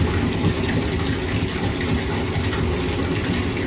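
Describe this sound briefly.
Bathtub tap running steadily, water pouring into a tub that is beginning to fill.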